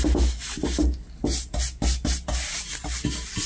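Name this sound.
paintbrush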